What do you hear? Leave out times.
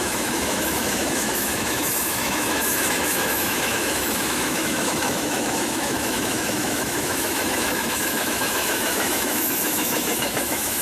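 A long freight train of loaded wagons rolls past at speed behind a VL11 electric locomotive. The wheels rumble on the rail steadily, with a rhythmic clickety-clack over the rail joints and faint wavering wheel squeal.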